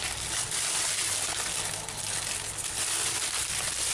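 Crinkling of a plastic bag of sea salt as it is handled, louder near the end.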